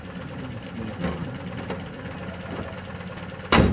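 An engine idling steadily, with a few faint clicks and one short, loud knock near the end.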